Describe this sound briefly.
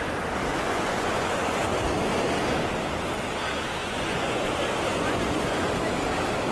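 Surf washing onto a sandy beach, with wind on the microphone.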